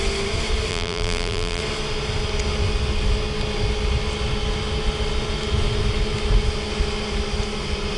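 Boat engine running at a steady pitch, with a low rumbling noise underneath.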